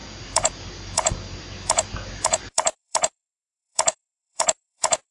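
Computer mouse button clicking in quick double clicks, about ten pairs in a row at uneven gaps of roughly half a second.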